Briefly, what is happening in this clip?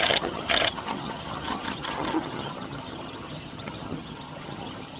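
Open-field ambience: a steady high insect whine with scattered short bird chirps and occasional clicks.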